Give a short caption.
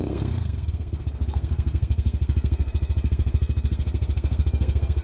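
Honda Click V2 scooter engine idling, with a loud, even and rapid exhaust beat.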